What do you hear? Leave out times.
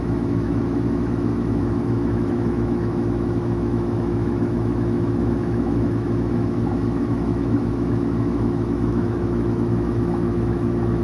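Steady low hum of an aquarium pump motor, with a few fixed tones that do not change.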